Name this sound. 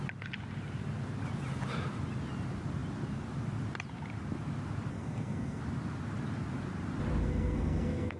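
wind noise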